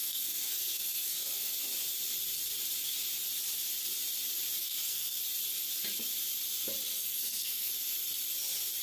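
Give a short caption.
Batter sizzling in a hot multi-cavity askaliya mould pan on a gas stove, a steady high hiss.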